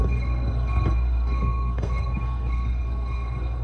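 Passenger railway coaches rolling past: a steady low rumble with the wheels clicking over rail joints about twice a second, and a thin high squeal from the running gear.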